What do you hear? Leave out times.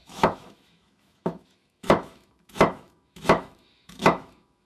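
Dry papery vegetable skins crinkling as they are peeled.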